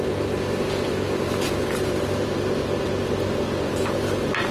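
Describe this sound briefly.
Steady hum of kitchen ventilation fans. A few light clicks.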